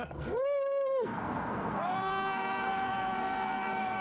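Vehicle horn blasts over traffic noise: a short blast about half a second in, then a long, steady blast from about two seconds in.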